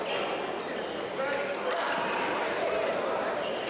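Murmur of spectator voices in a large, echoing sports hall, with a few short sneaker squeaks on the court mat as badminton players set up for the serve; the voices swell briefly about two seconds in.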